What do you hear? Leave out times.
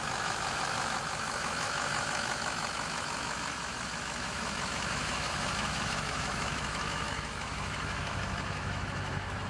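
Ford F550 truck engine idling steadily, heard up close under the open hood.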